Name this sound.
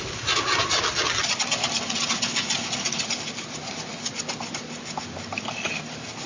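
shaving brush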